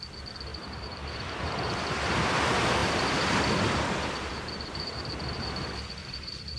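Sea waves breaking and washing up a sandy beach: the surf noise swells over a couple of seconds, peaks about three seconds in, then fades. A faint, steady, high-pitched whine runs underneath.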